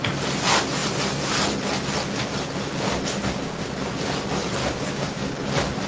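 Paint roller on an extension pole worked back and forth over a vinyl projector screen, a repeated rubbing, scraping sound of quick strokes, about two or three a second, as the screen coating is spread.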